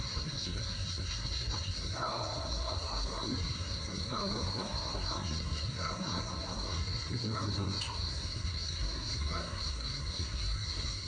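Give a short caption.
Crickets trilling steadily as a constant high, pulsing chorus, over a low background hum.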